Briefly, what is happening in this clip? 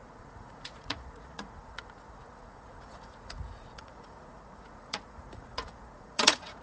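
Scattered clicks, taps and rattles of cables and hardware being handled inside a plastic electrical enclosure.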